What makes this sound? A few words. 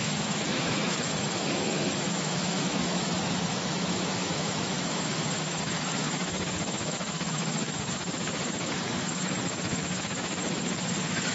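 cricket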